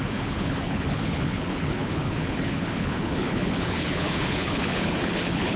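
Steady low engine rumble, like a motor vehicle running, growing a little louder from about three and a half seconds in.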